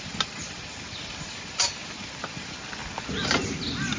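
Steel parts of a round camping fire pit being set in place: a few light metal clicks, one sharp clink a little under two seconds in, and a brief metallic scrape with some ringing near the end.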